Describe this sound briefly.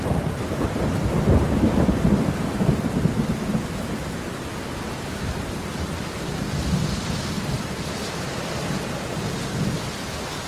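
Thunderstorm.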